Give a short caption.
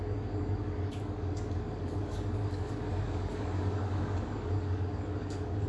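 Steady low machine hum, with faint light clicks now and then.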